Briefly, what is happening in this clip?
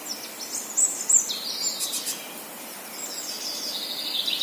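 Songbirds singing.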